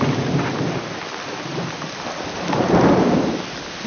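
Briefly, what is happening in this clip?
Supercell thunderstorm: strong wind gusts buffet the microphone in low surges.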